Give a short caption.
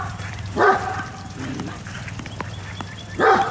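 Great Danes barking at the gate in short bursts.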